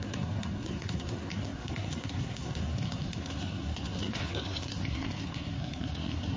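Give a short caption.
Whole red and green chillies shallow-frying in hot oil in a non-stick pan: a steady sizzle with frequent sharp spits and pops.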